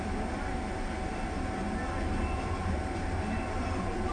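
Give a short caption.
Steady low rumble of a passenger bus's engine and running gear heard from inside the cabin, with a thin steady whine held over it.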